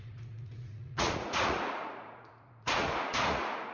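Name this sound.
pistol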